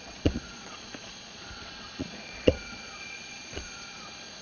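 Forest ambience: a steady high insect drone with a bird repeating a short falling whistle, cut by a few dull thumps, the loudest about half a second and two and a half seconds in.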